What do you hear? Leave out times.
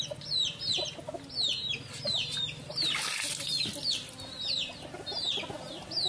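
Chicks peeping.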